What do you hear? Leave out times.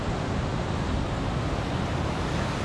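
Fast-flowing mountain river rapids rushing steadily: a constant, even wash of white water.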